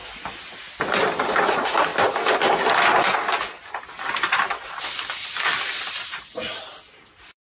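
A large rolled paper wall map being unrolled and spread flat by hand, the sheet crackling and rustling in quick sharp bursts, then a smoother sliding rustle as it is laid down. The sound cuts off suddenly near the end.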